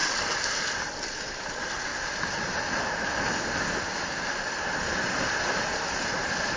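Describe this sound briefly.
Steady rush of wind and water against a helmet camera as a kitesurfer rides across choppy water, with a couple of brief louder surges of spray.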